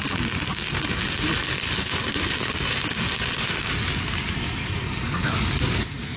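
Pork neck sizzling on a grill over a campfire, with frequent sharp pops and crackles. It drops noticeably quieter about five and a half seconds in.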